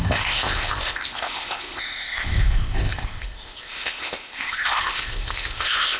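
Water sloshing and dripping in an ice-fishing hole as a lake trout is hauled up through it, in two surges, at the start and about two seconds in, with scattered knocks and scrapes between.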